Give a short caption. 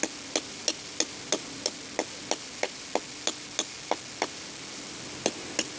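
Ovecka #1 bushcraft knife chopping into a black locust twig.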